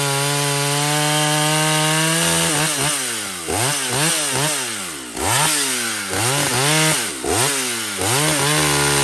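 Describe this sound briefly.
Vintage Jonsered 920 two-stroke chainsaw revving up and held at full throttle through two long cuts in green wood, dropping back to idle between them.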